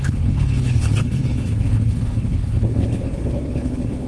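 Big adventure-motorcycle engine running at low revs while the bike rolls slowly, with a higher note joining about three seconds in.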